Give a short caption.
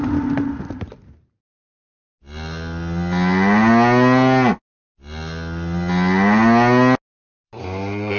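Domestic cattle mooing.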